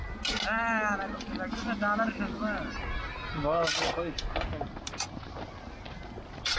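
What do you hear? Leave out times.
A shovel scraping into dry, loose soil and tipping it into a metal wheelbarrow, a few short scraping strokes.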